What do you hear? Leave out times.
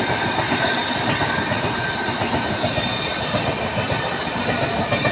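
Indian Railways electric locomotive and its long passenger train running past on the track: a steady, loud rush and clatter of wheels on the rails.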